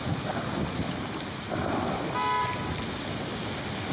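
Steady hiss of heavy rain over city street traffic, with a car horn honking once, briefly, about two and a half seconds in.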